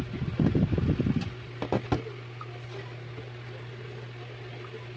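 Handling noise from a smartphone being picked up and moved in the hand, with rustling and bumping for about a second and two sharp clicks about two seconds in, over a steady low hum.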